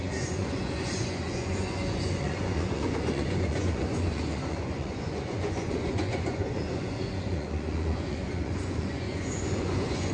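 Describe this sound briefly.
Double-stack intermodal freight cars rolling past close by: a steady rumble of steel wheels on the rails, with clanks and clicks from the cars passing over the rail joints and faint wheel squeal at times.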